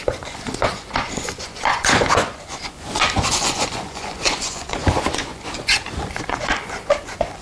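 Plastic hand clamps and curved plywood track-bed segments being handled and adjusted: scattered light clicks and knocks, with sharper knocks about one and a half seconds in and again near the end.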